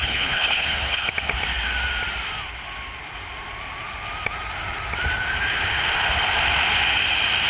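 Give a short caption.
Wind rushing over a skydiver's head-mounted camera during parachute canopy flight.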